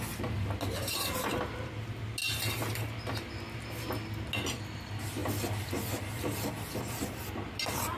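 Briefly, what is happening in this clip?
Steel slotted spoon stirring thick, bubbling bread halwa in a metal pot, scraping and rubbing along the bottom, with a few sharp clinks against the pot. A low steady hum runs underneath.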